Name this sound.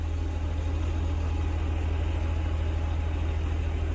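truck engine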